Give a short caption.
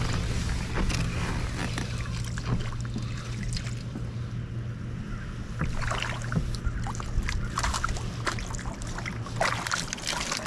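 Scattered light clicks and knocks of a spinning rod, reel and tackle being handled aboard a kayak, over faint water lapping at the hull.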